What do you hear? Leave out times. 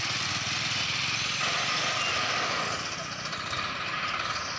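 A 50 HP diesel tractor running steadily under load as it pulls a fully loaded sugarcane trailer past, mixed with road traffic.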